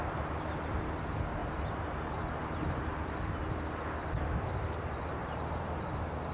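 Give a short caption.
Outdoor ambience: a steady low rumble.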